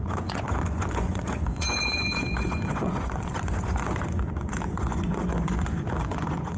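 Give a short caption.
Plastic blister packaging and its cardboard backing crinkling and crackling as hands pull it open, with many small irregular clicks.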